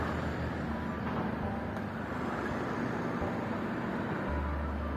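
Steady outdoor ambience: a wash of noise with a low rumble, typical of road traffic in a town street.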